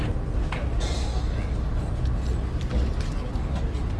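An engine running steadily in the background, a low, even rumble, with a brief hiss about a second in.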